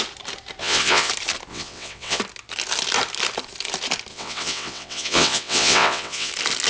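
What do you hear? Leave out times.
Clear plastic wrap crinkling and crackling irregularly as it is pulled off chrome-plated frame covers by hand.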